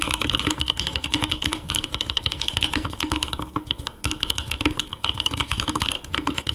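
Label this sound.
mechanical keyboard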